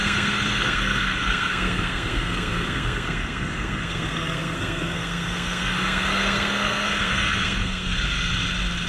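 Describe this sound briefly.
Suzuki GSX-R750 inline-four engine running on the move, its pitch rising and falling with the throttle through the bends.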